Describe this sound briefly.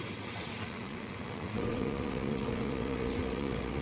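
Rear-loading garbage compactor truck running at the rear hopper.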